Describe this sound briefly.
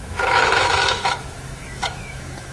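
Handling a bicycle wheel hub in the workshop.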